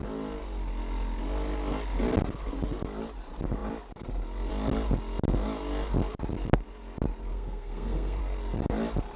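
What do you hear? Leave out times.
Yamaha YZ250 two-stroke dirt bike engine heard from a helmet-mounted camera, revving up and down in short throttle bursts while climbing slowly over rock ledges.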